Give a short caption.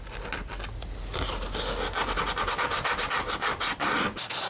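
Hand sanding: a small model-rocket canopy part rubbed back and forth on sandpaper wrapped around a body tube, shaping it to the tube's curve.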